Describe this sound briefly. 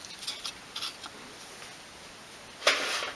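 A few brief, faint scrapes and rubs as fingers handle small pieces of wood on a cutting mat.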